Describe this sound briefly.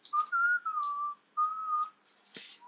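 A person whistling, a string of short held notes that step and slide up and down in pitch.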